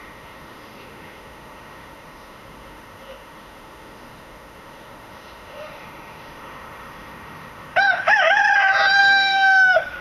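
A rooster crows once, about two seconds long and starting near the end: a few short broken notes, then a long held note. It is loud over a faint steady background.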